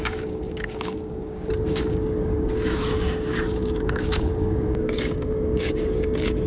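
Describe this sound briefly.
Trowel scraping and slopping runny concrete mix in a plastic bucket.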